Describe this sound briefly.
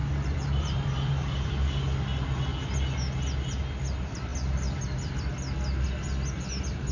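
Birds chirping and calling in rapid, repeated high chirps.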